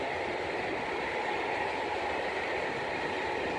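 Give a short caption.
Freight train of rail tank wagons rolling past: a steady rumble and rattle of steel wheels on rails that holds at one level throughout.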